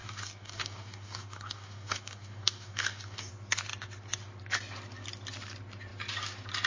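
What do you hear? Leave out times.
Hard clear-plastic clay case clicking and crackling as it is handled and opened.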